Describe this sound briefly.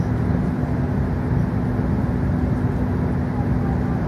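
Steady cabin noise inside an Airbus A380 while it taxis: a low rumble from its Rolls-Royce Trent 900 engines at taxi power, with one constant hum and a few faint clicks.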